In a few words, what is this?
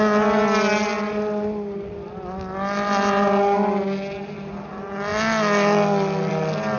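race car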